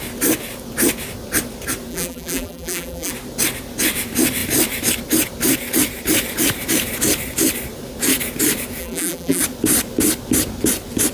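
Felt-tip marker scribbling on drawing-pad paper in quick back-and-forth colouring strokes, about three a second.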